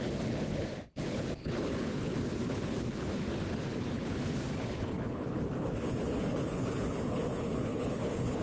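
Hot air balloon's propane burner firing overhead, a loud steady blast heating the envelope for lift-off. It cuts out twice briefly, about one and one and a half seconds in.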